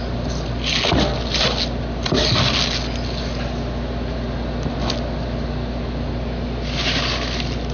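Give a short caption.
Kitchen knife cutting fresh spinach on a wooden cutting board.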